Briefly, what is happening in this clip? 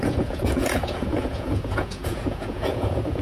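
Fingernails scratching and picking at packing tape on a cardboard box.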